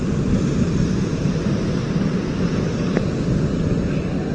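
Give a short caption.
Sea surf breaking on the shore, mixed with wind buffeting the microphone: a steady, low rumble with a lighter hiss above it.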